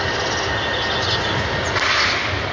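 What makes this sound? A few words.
outdoor ambience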